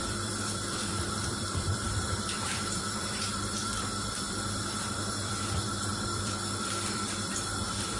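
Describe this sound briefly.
Apple doughnuts frying in hot oil in a pan, a steady sizzle.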